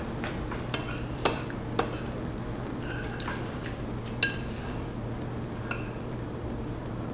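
Metal fork clinking and scraping on a ceramic plate as the last of the spaghetti and sauce is gathered up, with a handful of sharp, separate clinks, the loudest about one and a half seconds in and again near the middle.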